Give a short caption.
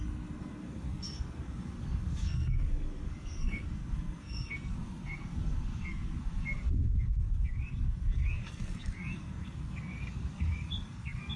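Birds calling over a steady low wind rumble on the microphone.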